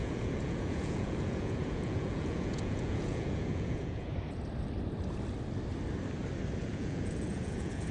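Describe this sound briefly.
Steady rushing roar of water pouring through the spillway gates of a dam and churning in the river below, mixed with wind buffeting the microphone.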